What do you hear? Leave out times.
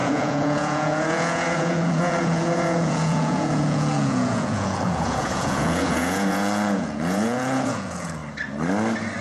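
Classic BMW 02-series four-cylinder engine revving up and easing off again and again as the car is driven hard around a tight cone course.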